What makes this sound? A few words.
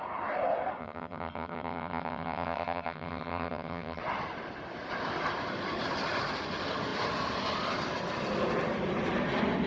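jet aircraft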